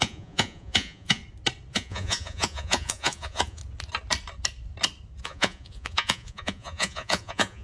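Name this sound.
hand saw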